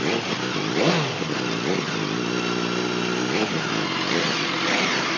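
BMW S1000R's 999 cc inline-four engine, exhausting through an Akrapovic silencer, revved repeatedly in short blips. The pitch jumps up and falls back about once a second, and is held steady for about a second midway.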